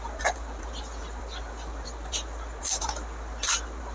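Pani puri being eaten: a few short, crisp crunches of the hollow fried shells, the two loudest in the second half.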